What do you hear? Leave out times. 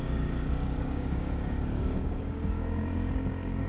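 Cruiser motorcycle engine running under way as the bike accelerates down the street.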